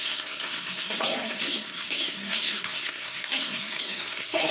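Sliced chillies, shallots and garlic sizzling in hot oil in a metal wok, with a metal spatula stirring them and scraping across the pan about once a second.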